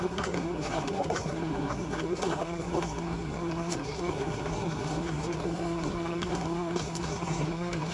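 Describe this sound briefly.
NT18K mini excavator's engine running at a steady pitch.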